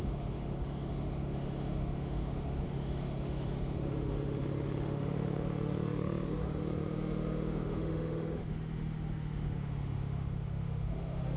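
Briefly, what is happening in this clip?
Honda CB500X parallel-twin engine and exhaust under way, the note climbing steadily as the bike gathers speed.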